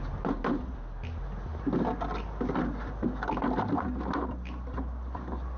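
Wooden pollen-trap frames and screened trays being handled and set against each other: a scattered series of light wooden knocks and clacks over a steady low rumble.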